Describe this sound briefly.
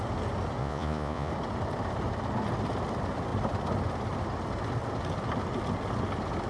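Stone crusher machine running steadily while crushing rock, a continuous grinding with many small irregular cracks and knocks.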